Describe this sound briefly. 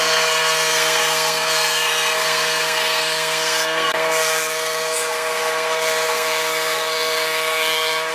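Combination jointer-planer running with a steady hum from its motor and cutterhead.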